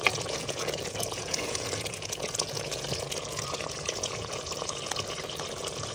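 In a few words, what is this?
bubbling curry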